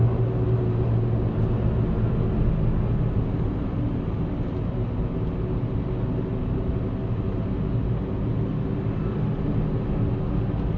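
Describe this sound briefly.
John Deere 6230 Premium tractor's turbodiesel engine running steadily, heard from inside the cab, with a high turbo whistle.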